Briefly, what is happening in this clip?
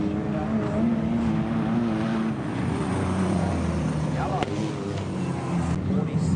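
A field of Six Shooter wingless sprint cars with six-cylinder engines racing on a dirt speedway oval. The engines run continuously, with the pitch rising and falling as cars come past close by and go on around the track.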